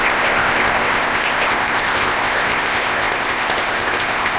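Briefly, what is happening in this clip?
Audience and orchestra applauding steadily in a concert hall, a sustained ovation that holds at one level throughout.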